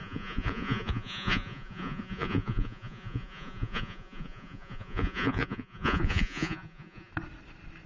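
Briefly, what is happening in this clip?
Movement noise on a chest-mounted action camera.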